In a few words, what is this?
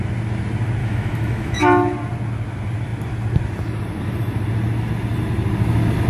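diesel locomotive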